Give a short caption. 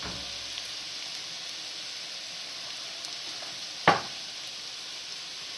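Sliced onions frying in hot vegetable oil in a deep pan: a steady high sizzle. A few sharp knocks stand out.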